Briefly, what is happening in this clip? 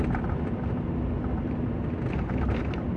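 Pickup truck driving at road speed, heard from inside the cab: a steady rumble of engine and tyres with a low hum.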